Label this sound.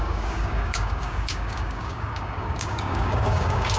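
hand tools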